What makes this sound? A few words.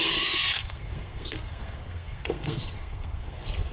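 impact driver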